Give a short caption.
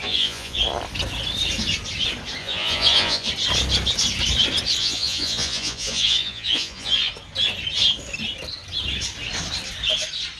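A flock of small aviary birds, budgies and finches, chirping and chattering in a dense, continuous stream of short high calls.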